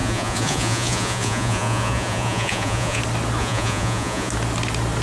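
Water-filled plastic fish bags being handled in a foam shipping cooler: scattered light crinkles and taps, about seven in all, over a steady low hum.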